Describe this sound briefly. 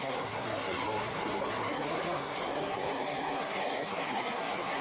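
Coaches of the Indrayani Express passenger train running through a station at speed without stopping: a steady loud rush of wheels on rail.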